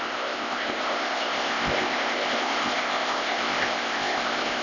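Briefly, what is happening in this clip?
Small mountain stream running over rocks beneath a plank footbridge.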